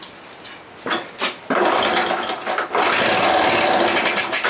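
1982 Honda Passport C70's single-cylinder four-stroke engine kick-started on starting fluid sprayed into the carburetor: after two short pops about a second in, it catches and runs with rapid firing in two bursts, then cuts out suddenly near the end.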